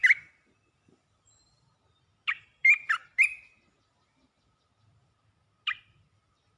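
Olive-winged bulbul singing in short phrases of quick, clear notes: one phrase ends just after the start, a phrase of four notes comes about two and a half seconds in, and a single note sounds near the end.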